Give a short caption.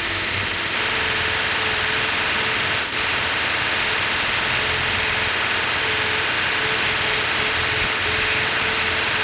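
Wire cup brush spinning in a power drill, scrubbing rust off the crosscut saw's handle bolts and nuts with a steady hiss.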